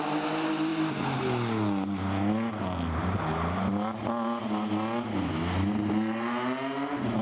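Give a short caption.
Rally cars' petrol engines, a Lada saloon among them, revved hard through corners, the pitch climbing and dropping again and again as the drivers lift off and shift gear. Tyres scrabble on loose dirt underneath.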